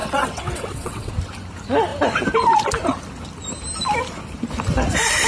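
A dog whining and whimpering in short rising-and-falling cries, one longer sliding whine about halfway through, then a burst of splashing water near the end as it goes off the tube into the lake.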